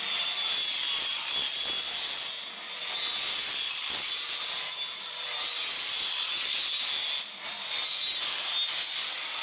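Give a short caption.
Handheld angle grinder cutting a marble slab: a steady, high-pitched whine over a hissing grind, with no break in the cut.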